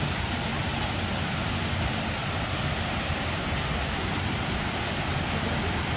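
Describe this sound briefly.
Steady rushing of a small waterfall and the shallow stream running over rocks below it.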